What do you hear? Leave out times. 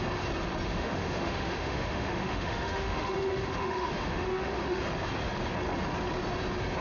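Empty coal hopper cars of a freight train rolling past, wheels clattering over the rail joints.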